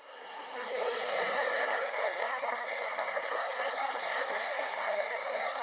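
A locomotive-hauled passenger train passing, a steady rushing noise of the carriages on the rails, heard through computer speakers with little bass. It cuts off suddenly near the end.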